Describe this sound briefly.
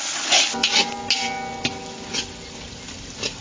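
Sliced onions and tomatoes frying in hot oil in a large iron kadai over a wood fire, stirred with a spatula scraping and clinking against the metal. The first part is knocks and clinks.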